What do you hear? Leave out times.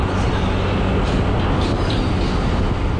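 A motorcycle running steadily at cruising speed, its engine a constant drone under wind rushing over the microphone.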